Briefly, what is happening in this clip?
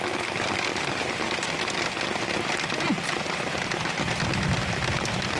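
Steady rain falling on an umbrella overhead and a wet wooden table, with many single drops ticking sharply close by.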